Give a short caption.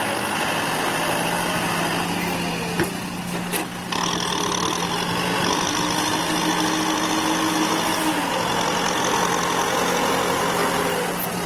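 Kubota farm tractor's diesel engine working under load while its front blade pushes dirt.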